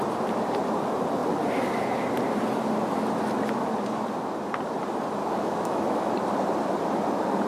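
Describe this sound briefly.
Steady hiss of woodland background noise, with a few faint short clicks and rustles scattered through it.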